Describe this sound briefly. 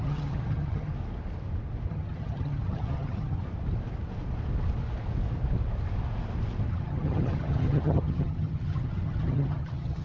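Wind buffeting the microphone and water washing past as a small car ferry crosses the harbour, with its engine's steady drone underneath.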